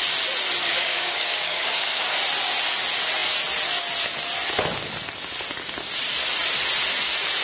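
Ground-firework fountains on a set piece spraying sparks with a loud, steady hiss, and one sharp crack about four and a half seconds in.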